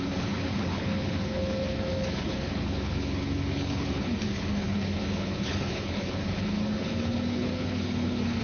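An Alexander Dennis Enviro 400 double-decker bus drives along, heard from inside the passenger saloon: a steady engine and drivetrain rumble with a whine on top. The whine steps down in pitch about halfway through, climbs slowly, and steps down again near the end, as the automatic gearbox changes gear.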